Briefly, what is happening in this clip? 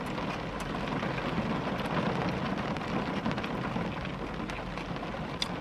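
Rain falling on a car's roof and windows, heard from inside the cabin: a loud, steady hiss dotted with the ticks of single drops.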